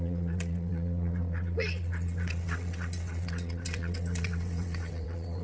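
A steady low hum with evenly spaced overtones, typical of a motor or electrical device running, with scattered faint clicks and a brief higher sound about one and a half seconds in.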